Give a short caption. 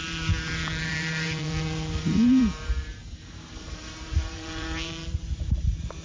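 Electric RC helicopter flying at a distance: a steady whine from its motor and rotor blades that swells and fades several times as it moves about.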